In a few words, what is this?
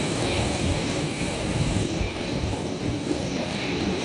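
jet engine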